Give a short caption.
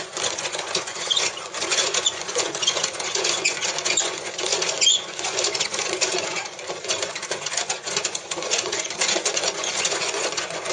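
Antique hand-cranked coffee grinder grinding coffee beans: steady crunching and rattling of the burrs as the crank turns.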